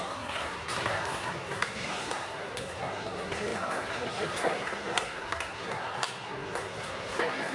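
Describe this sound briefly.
Table tennis balls clicking off bats and tables in rallies, the hits coming from several tables at once, over a steady murmur of voices.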